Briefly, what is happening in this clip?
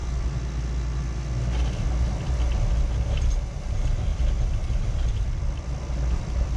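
Motor-driven rod-wrapping machine running steadily with a low hum, turning a fishing rod as thread is wound onto it by hand; the rod is slipping a little in the chuck because its old rubber butt cap is loose.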